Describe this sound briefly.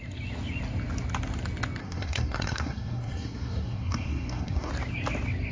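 Outdoor ambience: birds chirping over a steady low rumble.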